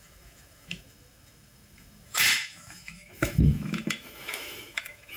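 One sharp click about two and a half seconds in: a Benelli semi-auto shotgun's trigger breaking and the hammer falling as it is dry-fired against a trigger pull gauge, at about 5.75 pounds of pull. A few duller knocks follow about a second later.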